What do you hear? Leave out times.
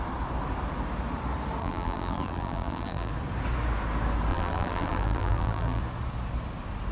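Class 172 Turbostar diesel multiple unit standing with its engines idling.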